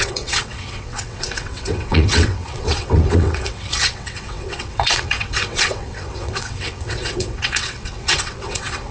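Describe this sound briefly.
Hands kneading and squeezing clear slime: irregular sticky clicks, pops and squelches as it folds and pulls apart.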